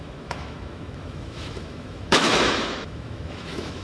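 A thrown baseball hitting the tic-tac-toe target: one sharp crack a little over two seconds in, followed by a short rattling fade.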